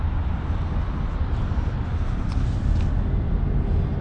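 A steady low rumble of outdoor background noise with no distinct events.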